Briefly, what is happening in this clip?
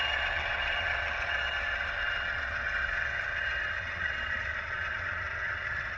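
HO-scale model train running past.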